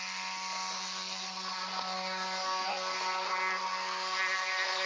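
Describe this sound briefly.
Electric RC dirtbike's motor and gyroscope flywheel whining steadily at a fixed pitch while the bike lies crashed on its side.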